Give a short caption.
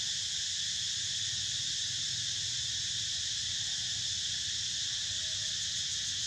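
Steady, high-pitched chorus of insects droning without a break, with a faint low rumble beneath.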